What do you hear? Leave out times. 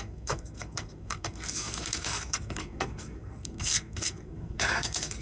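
Fingers rubbing and scraping leftover glue off a painted plaque: irregular scratchy rubbing strokes.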